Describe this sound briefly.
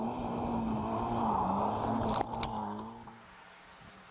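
Renault Clio 1.6 rally car engine revving hard on a snowy special stage, over several passes. The pitch climbs and drops again and again as it shifts gears and lifts for corners. Loud rushing noise comes with the closest passes.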